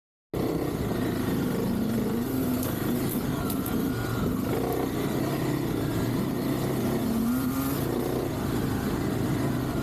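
Kawasaki KLX 300 dirt bike's single-cylinder four-stroke engine running at low road speed, cutting in suddenly about half a second in; its pitch rises twice as the throttle is opened.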